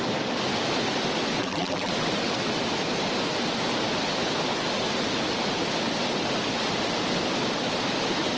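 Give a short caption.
Whitewater rapids of a creek, a steady, even rushing of tumbling water with no single splash standing out.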